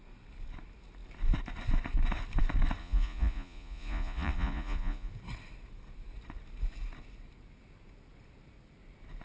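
Footsteps and brushing through grass and undergrowth, with irregular heavy thumps knocking the microphone. They are loudest in two clusters between about one and a half and four and a half seconds in, then fade to a few light knocks.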